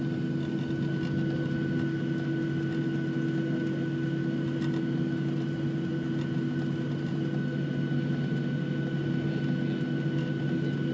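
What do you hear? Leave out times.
Boeing 737-700's jet engines at taxi idle, heard inside the passenger cabin: a steady hum with several constant tones over a rushing noise.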